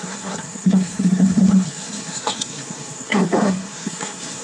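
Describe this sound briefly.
Scattered clinks, knocks and a few heavier thumps of hand work on a car's front suspension as the CV axle is freed and pulled out of the hub and transmission, over a steady high-pitched whine in the background.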